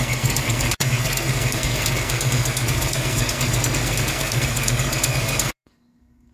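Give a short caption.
1982 Mustang GT's 5.0 V8 idling with the rapid ticking knock of an exhaust leak at the driver's-side header, where the header gasket has blown out.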